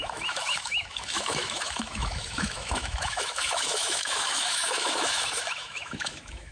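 Snagged paddlefish (spoonbill) thrashing at the water's surface on a tight line, throwing up irregular splashes of varying size.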